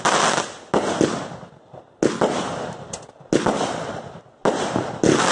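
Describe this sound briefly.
Consumer aerial fireworks going off: two single bangs.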